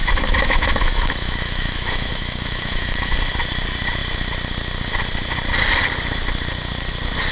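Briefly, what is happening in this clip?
Steady low rumble of wind and road noise on a bicycle-mounted camera while riding.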